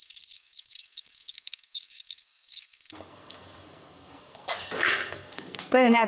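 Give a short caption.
Hands working chopped dried and candied fruit and nuts around a stainless-steel bowl.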